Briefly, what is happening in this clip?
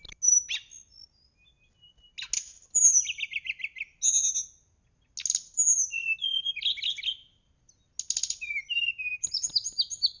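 Brown-chested jungle flycatcher singing.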